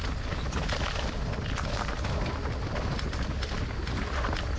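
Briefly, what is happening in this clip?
Wind buffeting the camera microphone with a steady low rumble during a fast mountain-bike descent. Over it come frequent small clatters and knocks from the bike and tyres running over rough, rocky trail.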